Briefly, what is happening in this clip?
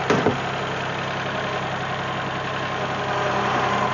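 Kubota tractor's diesel engine idling steadily, with a few short clunks.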